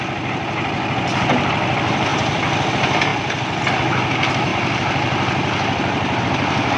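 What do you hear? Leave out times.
Concrete mixer running steadily, its motor and turning drum making a continuous mechanical drone.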